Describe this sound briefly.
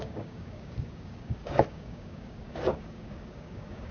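Kitchen knife cutting eggplants and knocking on a plastic cutting board.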